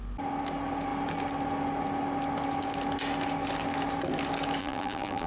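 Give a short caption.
Hands rustling and crinkling a small plastic bag and handling a small plastic battery charger.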